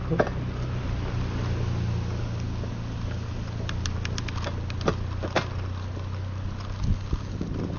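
Bicycle being ridden: a steady low hum of the bike in motion, with sharp clicks and knocks from the bike rattling over bumps, once about half a second in and several times in the second half.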